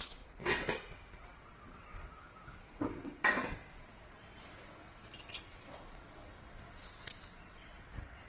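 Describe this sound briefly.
Metal cookware clanking and knocking on a gas stove as a pot is moved and an empty kadai is set on the burner.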